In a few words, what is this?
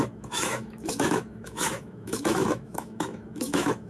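plastic bottle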